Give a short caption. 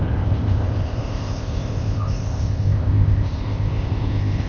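Double-stack intermodal container train's well cars rolling past on steel wheels.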